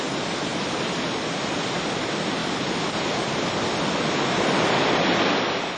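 Waterfall: water rushing and splashing over rocks in a steady roar of noise that swells a little about four and a half seconds in, then fades near the end.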